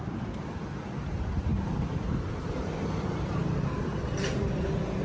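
Low, steady rumble of a vehicle engine running nearby, settling into an even hum about two seconds in. A short light metallic clink sounds near the end.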